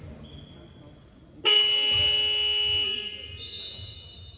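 Basketball game buzzer sounding one steady horn-like blast that starts suddenly about one and a half seconds in, holds for just over a second, then fades away in the hall's echo.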